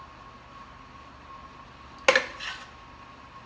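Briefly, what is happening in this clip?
A spoon knocking and scraping against a plastic food processor bowl and measuring cup as riced cauliflower is scooped out and packed.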